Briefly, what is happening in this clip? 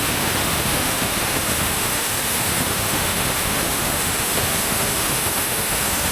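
Cutting torch hissing steadily as it cuts through the steel hinge of a dump truck bed.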